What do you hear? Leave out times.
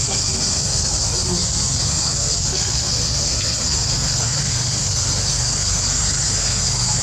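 Steady chorus of forest insects: a continuous high-pitched buzz with a fine, rapid pulse, over a low steady rumble.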